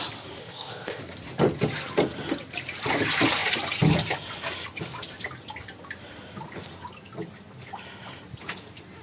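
Water splashing as live grouper are handled in and out of the water, with several knocks about one and a half seconds in and a heavier thump about four seconds in; after that only faint drips and ticks.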